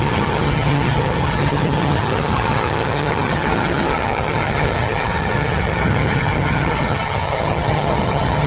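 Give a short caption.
A Freightliner Class 66 diesel locomotive.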